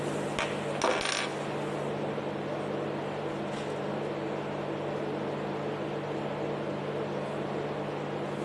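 Steel target plates hanging on chains clank twice in the first second and a half, the second clank ringing briefly, as they swing after rifle hits; then only a steady low hum.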